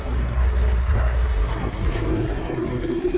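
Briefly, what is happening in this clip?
Riding noise on a Brompton folding bike in town traffic: a low rumble of wind and tyres with passing cars.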